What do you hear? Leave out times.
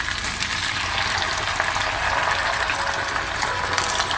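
Pork knuckles sizzling in a hot enamel roasting pan while light beer is poured in from a can.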